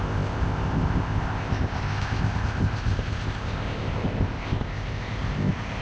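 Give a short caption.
Steady rush of wind on an action camera's microphone while cycling, with motor traffic running alongside.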